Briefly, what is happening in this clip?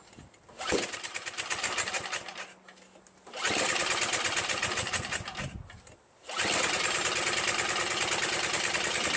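A Craftsman 524 snowblower's 5 hp Tecumseh engine is pull-started. Several short pulls on the recoil starter each turn it over briefly.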